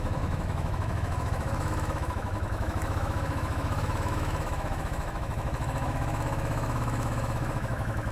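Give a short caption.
Royal Enfield motorcycle engine running steadily at low revs.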